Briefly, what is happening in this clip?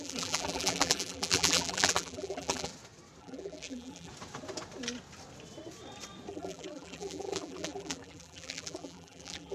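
Domestic pigeons cooing continuously in a loft.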